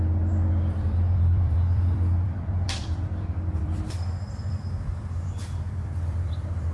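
A steady low engine hum, with a sharp click about three seconds in.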